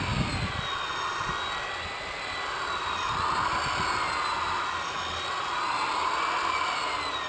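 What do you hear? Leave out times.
Corded electric rotary polisher with a foam pad running against a boat's freshly painted hull, buffing the paint. Its motor whine wavers in pitch as the pad is pressed and moved over the surface, with a few short low thumps along the way.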